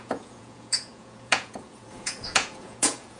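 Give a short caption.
Cubes of butter set down one at a time on an aluminium-foil-lined baking pan.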